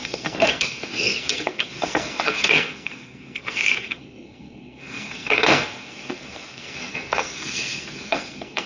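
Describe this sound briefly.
Small screwdriver driving screws into a SodaStream's plastic housing during reassembly: irregular clicks, scrapes and creaks of metal on plastic.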